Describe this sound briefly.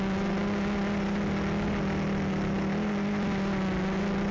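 FPV drone's electric motors and propellers whining steadily at close range, as picked up by the onboard camera.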